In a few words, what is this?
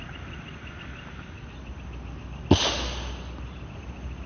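insects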